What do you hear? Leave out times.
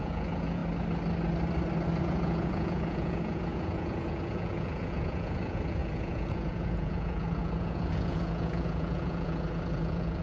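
Diesel truck engine idling steadily.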